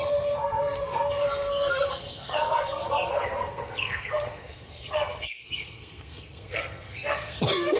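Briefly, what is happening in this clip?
A dog howling in one long held note among chirping birds.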